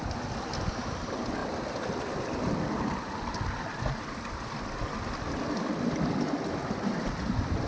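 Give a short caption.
Rushing water of a swollen, fast river, with water running over the riffles of a gold dredge's sluice box. Wind buffets the microphone now and then.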